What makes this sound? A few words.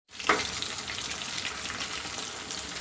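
deep frying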